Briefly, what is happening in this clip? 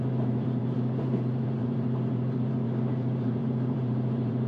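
JR Hokkaido H100 series diesel-electric railcar heard from on board while running, its diesel engine-generator droning at a steady, unchanging pitch with a few faint knocks.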